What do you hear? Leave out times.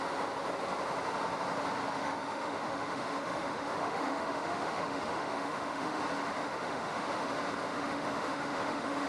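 Hokuso 7260 series resistance-controlled electric train with TD parallel cardan drive, heard inside the passenger car while running on the line: steady rolling noise of wheels, motors and gearing.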